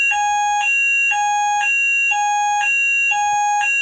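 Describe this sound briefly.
Office building fire alarm sounding.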